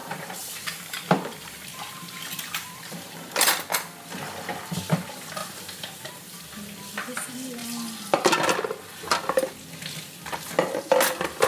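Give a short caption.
Kitchen tap running into a stainless-steel sink while dishes are washed, with frequent clatters and knocks of metal bowls, a colander and utensils.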